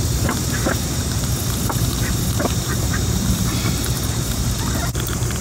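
Chickens feeding from a bowl: a few faint, short clucks and pecks, spaced out over a quiet background.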